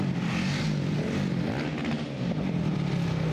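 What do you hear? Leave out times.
KTM 1290 Super Duke's V-twin engine running hard and steadily during stunt riding, at an even loudness throughout.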